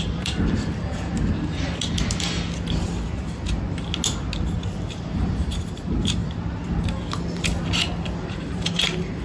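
Scattered small metallic clicks and ticks from a Shimano brake-and-shift lever and its brake cable being handled and fitted, over a faint steady hum.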